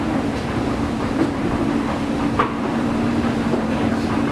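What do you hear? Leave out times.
Escalator running, heard from on the moving steps: a steady mechanical hum over a low rumble, with a few faint clicks from the steps.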